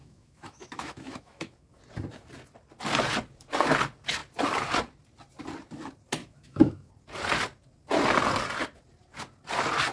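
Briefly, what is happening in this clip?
Electric drill with a mixing paddle stirring mortar mixed with fine gravel, running at a steady whine.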